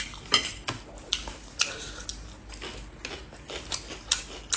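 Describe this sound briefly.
Close-miked chewing and smacking of mouthfuls of rice eaten by hand, a dense run of irregular wet clicks, with fingers scraping rice across a stainless steel tray.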